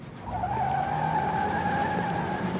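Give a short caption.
Car tyres squealing in a skid.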